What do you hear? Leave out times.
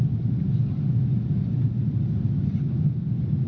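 Steady low rumble inside a Boeing 787-10's cabin during the climb after takeoff: engine and airflow noise heard from a window seat.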